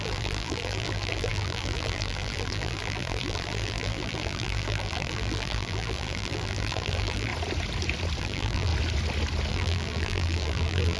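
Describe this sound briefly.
Steady rush of flowing water, with a low rumble underneath.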